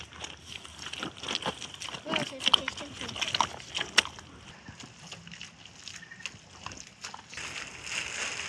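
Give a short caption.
Wet clay mud squelching and slopping under bare feet and rubber boots as it is trodden, in irregular wet slaps and sucks. The clay is being worked together with straw into a building mix.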